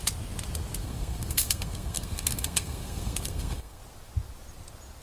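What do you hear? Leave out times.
Campfire crackling, with sharp irregular pops over a low flutter of flames.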